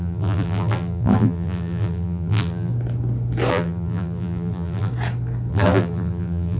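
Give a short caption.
Handling noise from a fabric drone shoulder bag being turned over and worked at on a wooden table: a handful of separate rustles and soft knocks.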